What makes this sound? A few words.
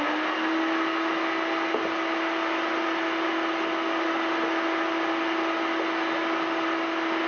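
bean cooler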